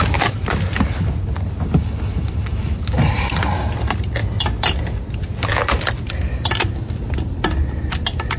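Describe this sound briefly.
Hand socket ratchet clicking in short runs as the lug nuts on a travel-trailer wheel are tightened, with light metallic clinks of the tool on the nuts.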